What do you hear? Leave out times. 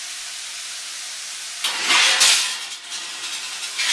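Veal shanks and vegetables frying in a stainless steel sauté pan on a gas burner: a steady sizzle with scattered sharp crackles and pops.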